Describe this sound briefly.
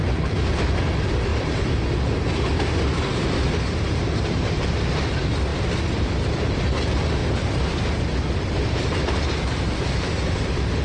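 Norfolk Southern covered hopper cars rolling past at steady speed: a continuous, even noise of steel wheels on the rails.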